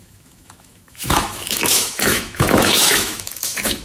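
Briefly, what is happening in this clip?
A large batch of glossy slime being squeezed, folded and stretched by hand: sticky squishing with many small pops of trapped air, in about five bursts separated by short pauses.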